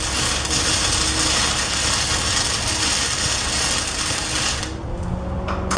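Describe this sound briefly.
Electric arc welding on steel tubing.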